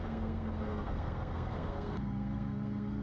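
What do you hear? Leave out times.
Ford Cortina race car's engine heard from inside the car, running hard through the gears. The revs fall and climb several times.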